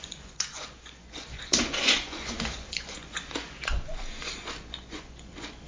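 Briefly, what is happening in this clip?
Close-miked biting and chewing of crunchy fried onion rings dipped in cheese sauce.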